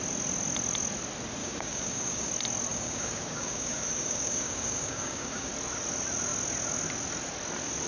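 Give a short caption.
A steady, faint, high-pitched insect chorus of crickets in the surrounding woods.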